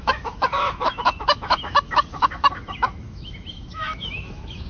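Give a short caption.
Chickens clucking.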